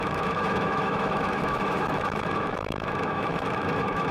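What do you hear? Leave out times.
Motorcycle engine running steadily at cruising speed, heard from a camera mounted on the bike, over a steady rush of noise.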